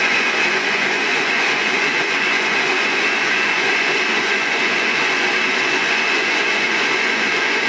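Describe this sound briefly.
Countertop blender running steadily, puréeing tomatoes, cucumber and pepper into gazpacho.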